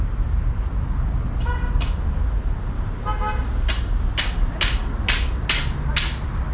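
Steady low traffic rumble with two short car-horn toots, followed by a run of sharp clacks about twice a second.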